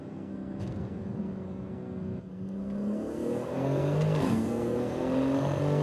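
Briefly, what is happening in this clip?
BMW G80 M3's twin-turbo straight-six, with the Fi Exhaust valvetronic catback's valves open, heard from inside the cabin under two hard accelerations: the engine note climbs, falls sharply at each quick upshift and climbs again, and each run ends with a sudden drop as the throttle closes. Between and after the pulls the engine runs on steadily at lower revs.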